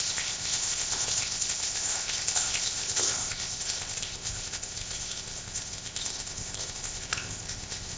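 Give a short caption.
Coated paneer sticks deep-frying in hot oil in a metal kadai, a steady crackling sizzle.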